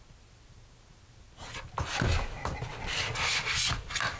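Rubbing and scraping against a hard surface, with a single thump a little past two seconds in.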